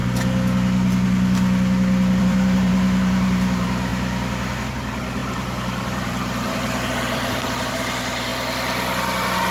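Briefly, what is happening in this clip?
Nissan GT-R's 3.8-litre twin-turbo V6 idling cold, just after starting, with a flex-fuel ethanol kit fitted.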